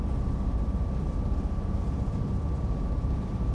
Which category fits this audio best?
Soundscapes > Indoors